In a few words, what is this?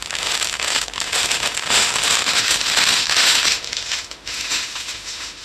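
plastic bag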